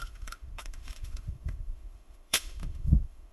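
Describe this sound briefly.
Axe splitting firewood rounds.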